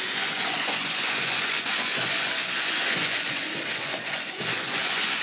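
Plastic bag of crushed ice crinkling and rustling steadily as it is squeezed and shaken, the ice stuck inside and not coming out.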